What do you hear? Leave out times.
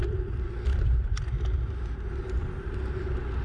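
Wind noise on the microphone of a camera riding on a moving bicycle: a steady low rumble with a faint steady hum and scattered small ticks over it.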